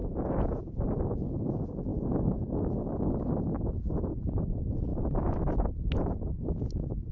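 Wind rumbling and buffeting on the microphone, with the irregular thuds of someone walking along a path of stepping stones and grass.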